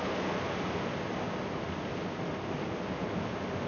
WATRWave General Waves Hitting A Cliff 01 JOAO ARAUJO PL
Recorded in Cascais, Portugal.
Edited and de-noised.
Use it for whatever you need.